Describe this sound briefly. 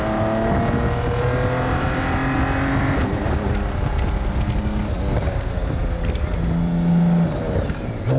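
BMW K1600GTL's inline six-cylinder engine running under way.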